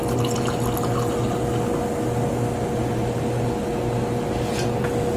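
Tonic water poured from a plastic bottle into glass beer mugs, a steady splashing and fizzing as the mugs fill one after another. A steady low hum runs underneath.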